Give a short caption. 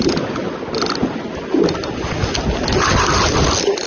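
Spinning reel being cranked, its gears and bail whirring and clicking in uneven spells as line is wound in, over the hiss of rushing river water.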